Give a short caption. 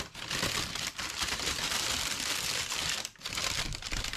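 Baking parchment crinkling and rustling around a hot loaf as it is handled, with many small crackles.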